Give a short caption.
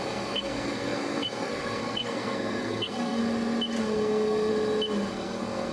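Haas SL-20 CNC lathe spindle running at about 2,000 RPM on its warmed-up 20 hp vector-drive motor: a steady whine of several tones.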